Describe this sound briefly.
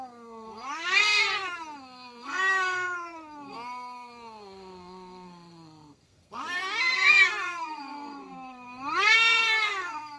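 Domestic cats yowling at each other in a standoff: a run of long, wavering howls that rise and fall in pitch, one after another with only brief breaks. These are the threat calls of cats squaring up to fight.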